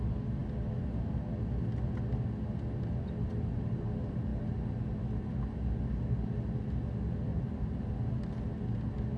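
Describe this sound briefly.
ATR 72 twin-engine turboprop's engine and propeller running steadily while the aircraft taxis, heard from inside the cabin beside the propeller: an even, low drone with a steady hum and no change in power.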